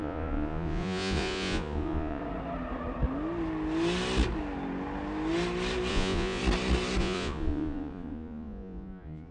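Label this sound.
car engine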